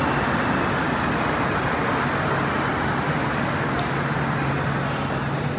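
Rubber-tyred Montreal Metro train running in the station: a steady rumble and hiss with a low hum, the hiss easing off near the end.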